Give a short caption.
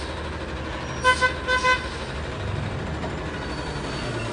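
Natural-gas Autocar ACX front-loader garbage truck with a Heil Freedom body running steadily while its arms and forks dump and lower a metal dumpster. There are several loud bangs.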